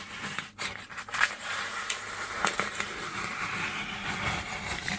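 Paper template and mounting tape crinkling and tearing as they are peeled away from around the base of a toilet, with many small crackles.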